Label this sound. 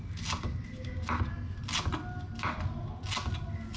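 knife chopping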